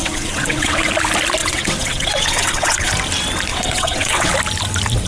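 Double-bladed kayak paddle dipping into pond water stroke after stroke, with water splashing and trickling off the blades in irregular drips.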